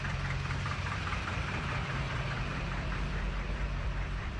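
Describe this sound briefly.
A diesel tractor engine idling steadily while it warms up, with a low, even hum and light diesel clatter.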